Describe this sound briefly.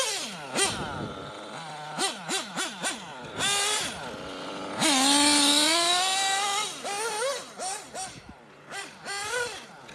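Reds R5R .21 nitro engine of a Kyosho Inferno MP9 1/8-scale buggy, freshly broken in and tuned, revving hard and falling off again and again as it is driven, its pitch sweeping up and down with runs of quick throttle blips.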